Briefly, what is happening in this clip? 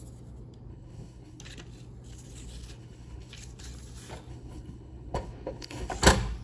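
Zonerich 80 mm thermal receipt printer.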